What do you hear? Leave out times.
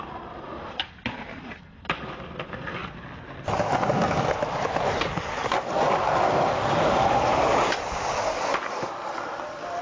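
Skateboard wheels rolling on concrete and asphalt, with several sharp clacks of the board's tail popping and landing spread through.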